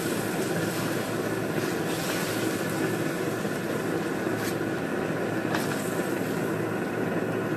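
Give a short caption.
Meat chunks sizzling in their juices in a steel wok over a gas burner while a plastic spatula stirs them.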